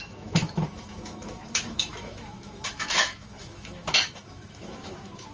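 Restaurant kitchen clatter: ceramic bowls, ladles and steel pots knocking and clinking in sharp, irregular strikes, about one every second or so, over a steady low hum.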